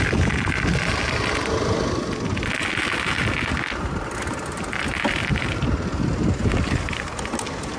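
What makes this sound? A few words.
bicycle ride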